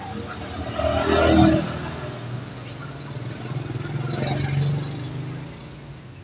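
A motor vehicle engine running, swelling in level about one and a half seconds in and again a few seconds later, over a low steady hum.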